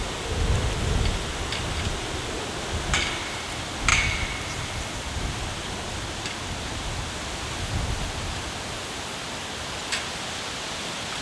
it seems some excavation or construction work is going on at this place, the area is surrounded by a metal fence, which is moved by the wind, on a bright autumn sunday morning.
(SD702, AT BP4025)